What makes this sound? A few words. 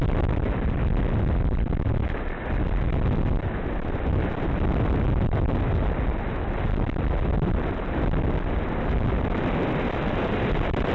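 wind noise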